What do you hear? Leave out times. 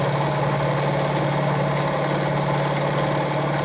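Singer 306M vintage zigzag sewing machine running steadily at speed, stitching a decorative pattern set by an interchangeable disc cam: a continuous motor whir with a fast, even clatter from the needle and feed mechanism.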